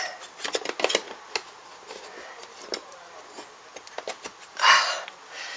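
Light clicks and taps of metal brackets and plastic parts being handled and fitted into a dishwasher's base, with a short louder rasp just before four and a half seconds in.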